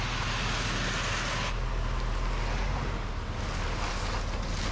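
Ready-mix concrete truck running steadily with its drum turning, and wet concrete sliding down the chute in a steady rush that eases a little under two seconds in.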